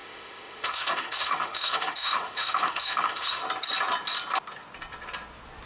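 Socket ratchet wrench clicking in about ten quick back-strokes, with a metallic ring, as the nut comes off the bolt that holds the backhoe bucket's pin.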